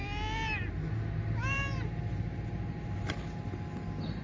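A cat meowing twice: a long meow that falls and then levels off at the start, and a shorter one that rises and falls about two seconds in. A single sharp click follows a second later.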